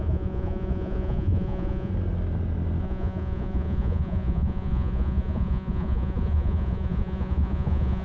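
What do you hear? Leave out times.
Honda ADV160 scooter riding at a steady cruise: the single-cylinder engine and wind noise make a steady low drone.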